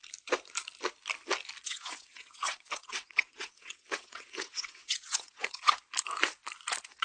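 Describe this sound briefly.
Close-miked chewing of raw flatfish sashimi: a fast, uneven run of wet, crunchy clicks and smacks from the mouth that goes on without pause.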